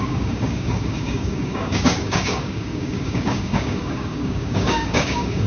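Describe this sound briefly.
Passenger train coach running along the track, heard from inside the carriage: a steady rolling rumble, with a few sharp clacks as the wheels cross rail joints.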